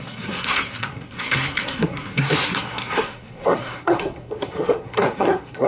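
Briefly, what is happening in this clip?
Hands handling a plastic refrigerator evaporator fan motor housing and its wiring.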